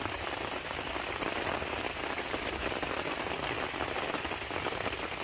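Steady rain falling, a dense hiss of countless small drop impacts.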